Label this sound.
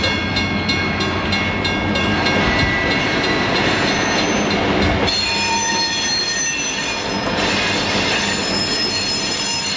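freight train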